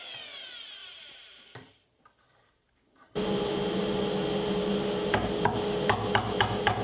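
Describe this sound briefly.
A compact router winding down after being switched off.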